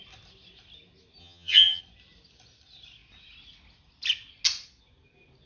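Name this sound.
budgerigar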